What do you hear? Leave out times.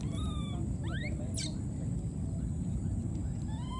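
Baby monkeys crying.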